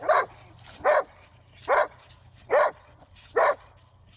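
A White Swiss Shepherd dog barking in a steady series: seven barks, about one a second.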